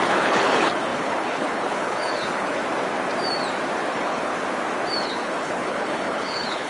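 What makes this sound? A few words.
songbird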